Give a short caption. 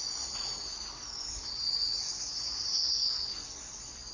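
A small handheld blue-lit electric skin-care device gives a steady, high-pitched hiss-like whir that swells and fades.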